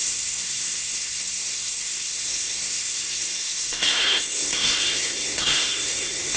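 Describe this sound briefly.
Steady, loud, high-pitched hiss.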